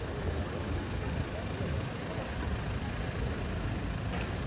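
Steady rumble of vehicle engines and street traffic noise, with a faint murmur of voices.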